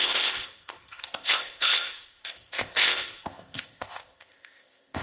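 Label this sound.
impact wrench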